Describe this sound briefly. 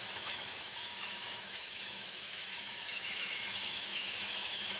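A string of loaded coal cars rolling steadily past on curved track: a continuous rush of wheels on rail, with thin high squeals from the wheels working the curve.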